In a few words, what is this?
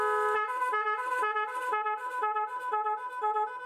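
air horn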